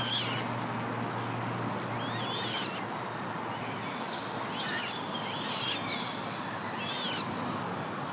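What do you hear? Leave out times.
Birdsong from several small birds.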